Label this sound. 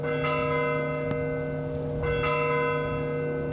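bell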